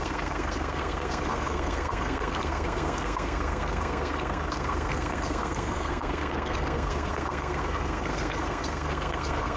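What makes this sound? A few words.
small motor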